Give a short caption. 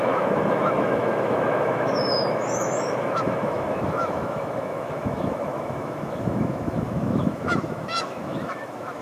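Steady rumble of a Metra commuter train crossing a steel truss bridge, slowly fading as the train moves off.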